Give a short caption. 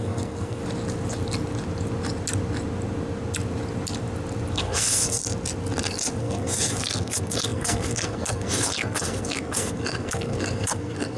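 A person chewing a mouthful of seasoned goji-berry shoots close to the microphone.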